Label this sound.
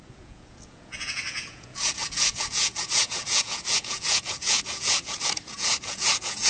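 box grater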